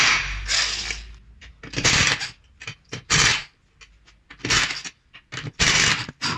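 Impact wrench hammering wheel bolts loose in several short bursts, with light metallic clicks of loosened bolts being handled between them.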